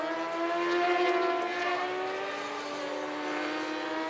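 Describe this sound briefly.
Racing sport motorcycle engines at high revs, their pitch rising, easing off and rising again with the throttle as the bikes accelerate through the corners.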